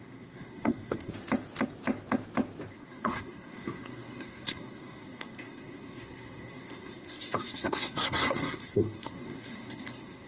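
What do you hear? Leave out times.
Kitchen knife slicing button mushrooms on a thick wooden log cutting board.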